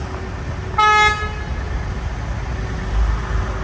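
A single short vehicle horn toot, one steady note lasting about half a second, about a second in, over a steady low outdoor rumble that swells near the end.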